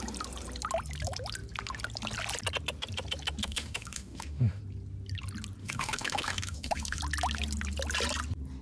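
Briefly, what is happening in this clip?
Water splashing and dripping as cupped hands scoop small fish out of shallow water.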